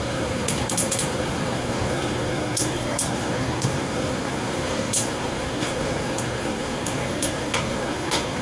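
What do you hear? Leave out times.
Sliced pork being stir-fried with chopsticks in a frying pan.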